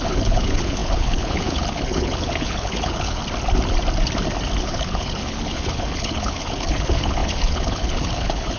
Praha-Dolní Počernice, Česká republika - sparrows, iceskaters
Flock of birds feeding in trees near the lake in Dolní Počernice, (first I thougt Bohemian Waxwings, but they were sparrows), little stream and several lonely ice skaters. Last day of the frost period.
Prague-Praha-Dolní Počernice, Czech Republic, 17 January 2013, 15:24